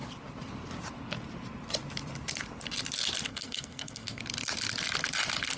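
Foil wrapper of an Upper Deck hockey card pack crinkling and tearing as it is ripped open by hand. The crackling starts about halfway in and grows louder, after a few faint clicks of cards being handled.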